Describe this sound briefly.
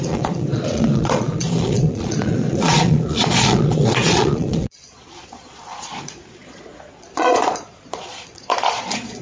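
Kitchen knife cutting tomatoes on a cutting board.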